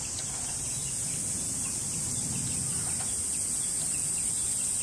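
A steady, high-pitched chorus of insects, with a light click near the start.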